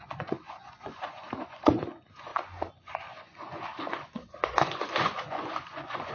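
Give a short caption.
Cardboard shipping box being opened by hand, with crumpled kraft paper packing pulled out: irregular crinkling and crackling with sharp clicks of paper and cardboard.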